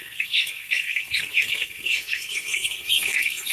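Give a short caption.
A flock of eight-day-old chicks peeping, a dense chorus of short high chirps overlapping one another.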